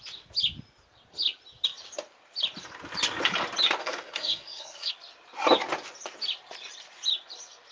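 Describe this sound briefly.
Wooden blocks of a homemade trestle jack knocking and scraping as they are handled and set under the wheel of a small tractor.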